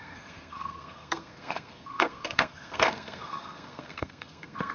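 Domestic fowl calling in short repeated notes, with a few sharp clicks and knocks among them.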